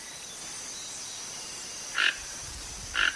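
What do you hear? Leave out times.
Toco toucan calling.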